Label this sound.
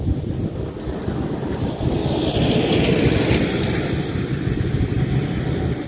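ambient noise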